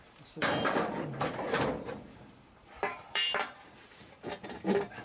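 A long steel crowbar levering a steel girder and rubble in a stone wall opening: a grinding scrape of metal and grit against stone for a second or so, then several sharp metallic clinks with a short ring.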